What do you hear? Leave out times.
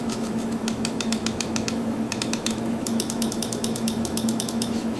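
Buttons of a G-Wolves HSK Pro 4K wireless mouse, on Zippy 60M switches, clicking faintly in rapid runs.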